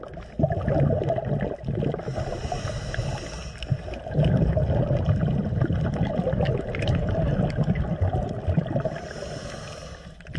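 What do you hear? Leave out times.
Scuba diver breathing through a regulator underwater.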